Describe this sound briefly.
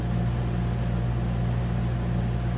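Steady mechanical hum with a faint high whine above it, unchanging throughout, with no distinct events.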